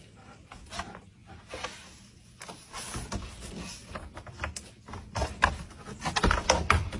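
Black bear climbing down off a wooden deck railing: claws scraping on the wood with a string of knocks and thumps, heaviest about five and a half to seven seconds in.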